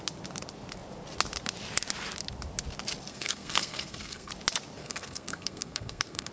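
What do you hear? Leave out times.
Small campfire of split wood burning, crackling with irregular sharp pops.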